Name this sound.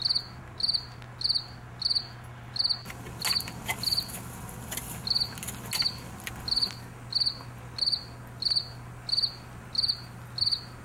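cricket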